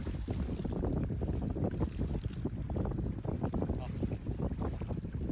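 Wind buffeting the microphone in a loud, steady low rumble, with water splashing and lapping at the rocky shoreline.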